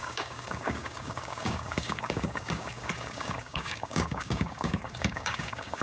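A wooden spoon stirring ground meat frying in a metal pot: irregular sharp knocks and scrapes of the spoon against the pot, coming faster from about one and a half seconds in, over a low sizzle.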